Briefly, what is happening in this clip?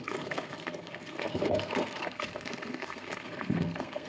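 A soapy sponge squeezed and swished by gloved hands under water in a basin of dish-detergent suds, making irregular wet squelches, sloshes and crackling bubbles.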